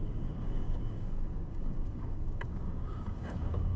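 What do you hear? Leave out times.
Four-wheel drive moving slowly over rough ground, its engine and running gear giving a steady low rumble.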